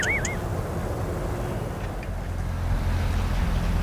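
Low, steady rumble of highway traffic that swells slightly toward the end. A brief warbling whistle is heard at the very start.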